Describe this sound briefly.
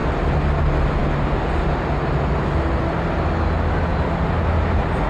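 Steady rumble of road traffic, with the low drone of lorry engines rising and falling under it.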